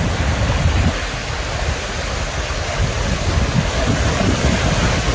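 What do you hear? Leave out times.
Ocean surf washing steadily onto the beach.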